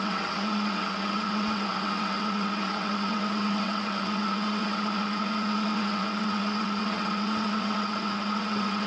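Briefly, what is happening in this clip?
Instant Ace countertop blender running on medium speed, blending a banana smoothie.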